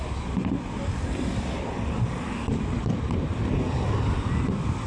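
Aerial fireworks shells bursting at a distance: a handful of sharp bangs, three in quick succession near the middle, over a continuous low rumble.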